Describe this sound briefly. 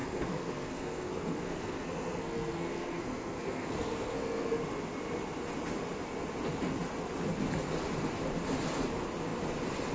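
Electric passenger train running along single track, heard from inside the driver's cab: a steady rumble of wheels on rail with a motor hum.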